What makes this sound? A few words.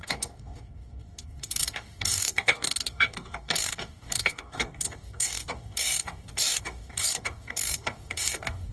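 ratchet wrench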